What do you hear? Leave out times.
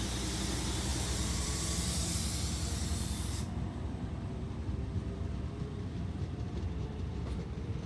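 Diesel-hauled passenger train passing at a station, with steady low wheel rumble.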